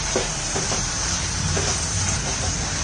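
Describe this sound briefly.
Wooden spatula stirring and scraping soya chunks, green peas and tomato masala in a coated pan over a steady sizzle of frying.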